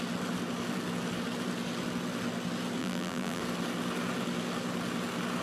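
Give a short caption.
Oxy-fuel torch flame hissing steadily while brazing a small hole in a refrigerator compressor's tubing, with a steady low hum underneath.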